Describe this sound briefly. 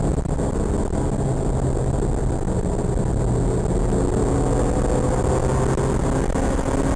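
Toyota AE86's stock 4A-GE twin-cam four-cylinder engine heard from inside the cabin under hard driving, its note climbing and falling as it is revved through the corners.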